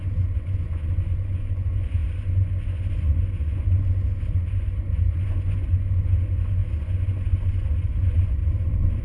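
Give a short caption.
Toyota Hilux pickup driving steadily along a gravel track: a continuous low rumble of engine and road noise with a hiss of tyres on gravel.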